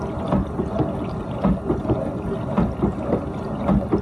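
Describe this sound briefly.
GE dishwasher running its cycle.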